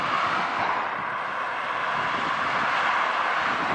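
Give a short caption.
Highway traffic passing below: a continuous rush of tyre and engine noise from cars and trucks, swelling and easing as vehicles go by.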